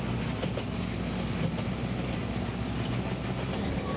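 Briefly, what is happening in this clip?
Steady running noise of the Train d'Artouste, a narrow-gauge mountain tourist train, rolling along its track, heard from inside an open carriage, with a low hum under the rumble of the wheels on the rails.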